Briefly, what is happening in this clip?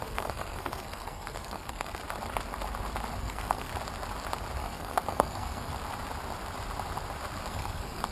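Wind and road noise rushing over a camera held out of a moving car's window, with scattered light clicks, growing steadily louder.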